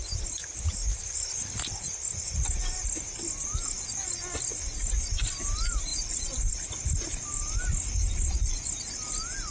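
Outdoor rural ambience: insects trill steadily at a high pitch while a bird gives short whistled notes that rise and then fall, about one every two seconds, over a low rumble of wind on the microphone.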